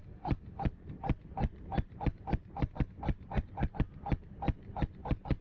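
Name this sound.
paintball marker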